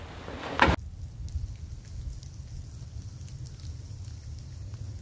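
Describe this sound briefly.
Footsteps crunching through snow and leaves while dry sticks rattle in an armload of firewood.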